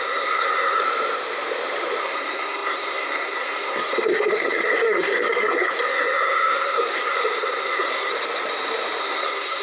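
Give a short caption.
Scuba regulator breathing underwater.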